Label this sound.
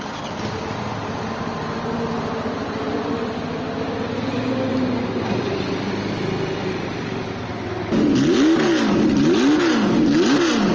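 race car engine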